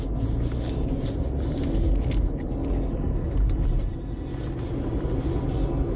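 Car driving on the road, heard from inside the cabin: a steady low rumble of engine and tyre noise.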